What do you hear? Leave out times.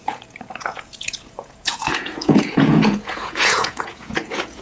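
Close-miked eating of deep-fried cheese balls: the crisp breaded crust crunching and crackling under the teeth, with chewing, in a dense run of small crackles.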